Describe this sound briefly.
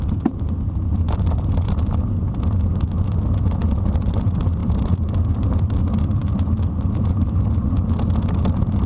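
Steady low rumble of wind buffeting a bike-mounted camera's microphone, mixed with mountain bike tyres rolling over a dirt road, with a few brief knocks from bumps along the way.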